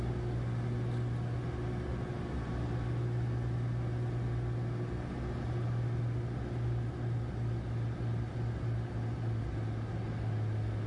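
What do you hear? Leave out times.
Cabin noise of a Cessna 402C's twin piston engines and propellers at high power during takeoff and climb, a loud, steady drone.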